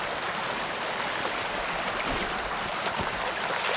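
Rain-swollen dry creek running full, a steady rush of water over rocks and leaf litter, with a few short clicks near the end.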